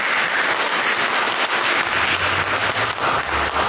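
Audience applauding: many hands clapping steadily, starting to die away near the end.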